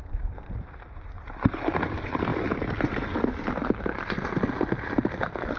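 Car tire rolling over bell peppers and crushing them: a dense run of crunching, crackling snaps that starts a little under two seconds in, after a low rumble of the car creeping forward.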